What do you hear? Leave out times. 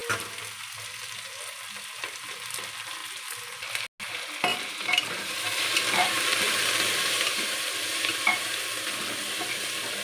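Sliced onions sizzling as they fry in hot oil in a pressure cooker, with a few light clicks now and then.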